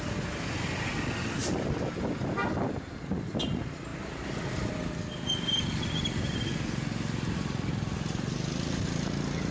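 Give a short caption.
Road traffic heard while riding along a city street, with a heavy low rumble of wind buffeting the microphone throughout.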